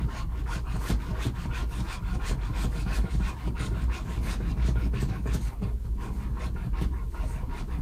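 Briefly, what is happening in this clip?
A cat grooming.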